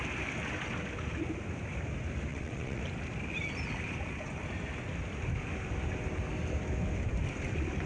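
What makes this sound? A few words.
wind and waves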